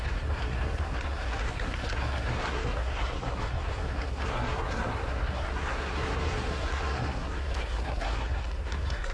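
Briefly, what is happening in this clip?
Wind buffeting the microphone of a mountain bike descending a rough trail, with a steady low rumble and frequent short knocks and rattles from the tyres and bike over the ground.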